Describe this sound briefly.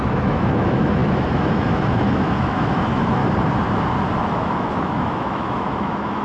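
Car driving along a road: steady engine and tyre noise.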